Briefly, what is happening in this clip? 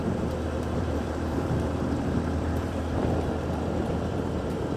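Small motorcycle's engine running steadily while riding along, mixed with wind rushing over the microphone. The sound swells now and then.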